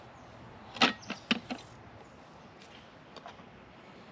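Sharp clicks and clacks of hard plastic and metal parts as a canister camp stove is put together on a gas canister. There is one sharp click at the start, a quick run of three or four about a second in, and a lighter tick later.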